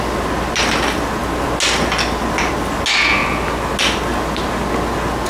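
Irregular sharp clicks and taps of a squirrel and a string-tied peanut on a tiled floor, about seven in all. The loudest is a short scrabble about two and a half seconds in.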